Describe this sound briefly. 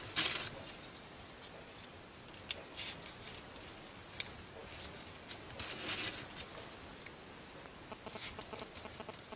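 Folded paper triangle units of modular 3D origami being handled and pushed onto a paper model: soft paper rustling with scattered crisp crinkles and clicks at irregular moments.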